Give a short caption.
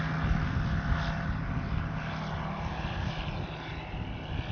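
Tecnam P2002 Sierra light sport aircraft's Rotax 912 four-cylinder engine and propeller at takeoff power.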